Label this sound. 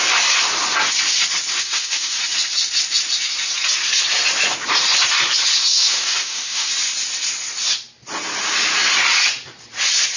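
air blowgun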